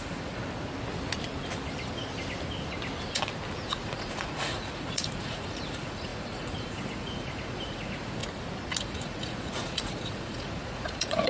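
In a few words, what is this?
eggshell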